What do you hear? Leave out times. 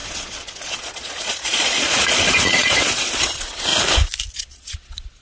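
Thin plastic bag crinkling as it is handled and cut open with a small knife.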